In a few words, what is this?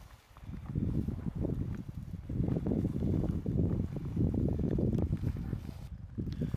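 wind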